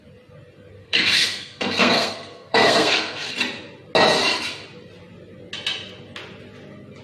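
Long metal spatula scraping and knocking against a steel wok while stir-fried bean sprouts are scooped out onto a plate. There are four loud strikes in the first half, each ringing briefly, then two lighter taps near the end.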